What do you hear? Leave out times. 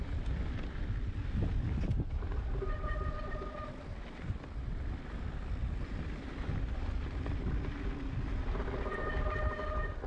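Continuous rumble of riding a mountain bike, with wind buffeting the microphone.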